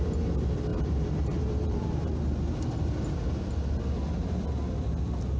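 Steady low rumble of road and engine noise heard inside the cabin of a Mitsubishi Xpander moving slowly.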